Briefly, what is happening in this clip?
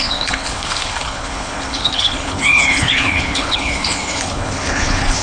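Birds calling in woodland.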